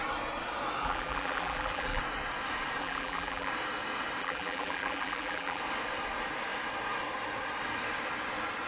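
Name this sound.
blowtorch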